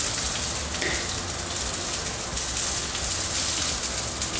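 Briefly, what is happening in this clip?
Sesame-crusted yellowtail frying in hot sesame and avocado oil in a frying pan, a steady sizzle as the pieces are seared and turned with tongs.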